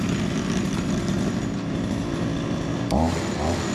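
Petrol brush cutter engine running steadily after a test pull-start, with a click about three seconds in.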